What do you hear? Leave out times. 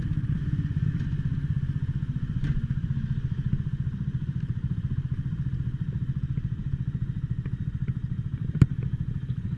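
Mutt Akita motorcycle engine.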